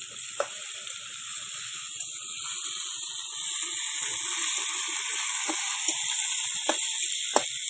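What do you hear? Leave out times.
Food sizzling in hot oil in a steel kadai.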